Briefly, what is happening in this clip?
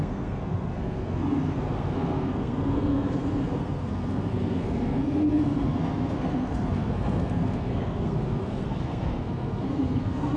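Steady low rumble of marine diesel engines from tugboats working close by, with people's voices talking over it.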